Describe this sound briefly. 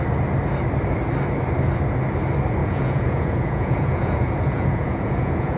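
Steady drone of a semi-truck cab cruising at highway speed: engine and tyre noise on concrete pavement, even throughout.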